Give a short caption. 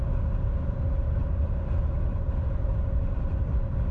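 Semi truck driving steadily at road speed: a loud, unchanging rumble of engine and road noise with a steady hum of even tones above it.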